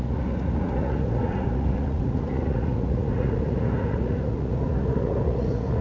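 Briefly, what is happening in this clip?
Brushless motor and geared drivetrain of a radio-controlled rock crawler on TRX-4 portal axles, running steadily at crawling speed as the truck creeps over rocks. A low hum sits under a motor whine that shifts in pitch now and then.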